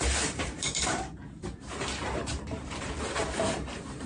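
Unpacking sounds: boards and parts being lifted out of a cardboard box of plastic-wrapped router-table components, with rustling and a few sharp clicks and knocks in the first second or so, then softer handling.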